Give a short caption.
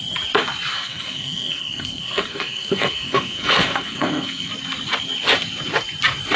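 A steady high-pitched insect drone, with scattered sharp clicks and knocks coming at irregular intervals.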